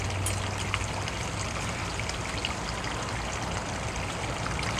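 Steady running water, a continuous trickling-stream sound, with a few faint scuffs and ticks of a gloved hand working soil in a planting hole.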